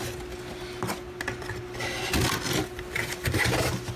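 Cardboard box flaps being handled and pulled open: a run of irregular clicks and rustles, loudest about two seconds in and again near the end. A faint steady hum sits underneath.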